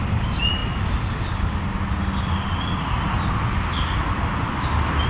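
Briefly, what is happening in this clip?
Outdoor ambience: a low, steady rumble with faint, scattered bird chirps.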